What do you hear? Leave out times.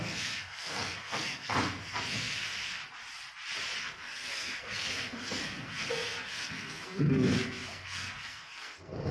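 A whiteboard being wiped clean: the eraser rubs across the board in quick back-and-forth strokes.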